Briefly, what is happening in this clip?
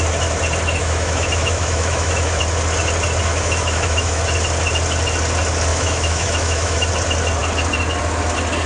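Tractor-powered onion seed thresher running steadily under load, the tractor engine's low drone mixed with the threshing drum and fan, and a fast high rattle going over it, as dried onion seed heads are fed through.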